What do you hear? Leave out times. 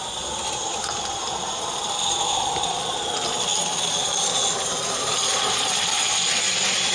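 16mm-scale live-steam model locomotive running on a garden railway, hissing and rattling, growing louder as it draws near.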